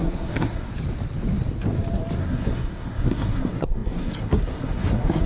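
Wind buffeting the microphone of a skier's camera during a downhill run, a steady low rumble, with the skis running over the snow and a few sharp clicks.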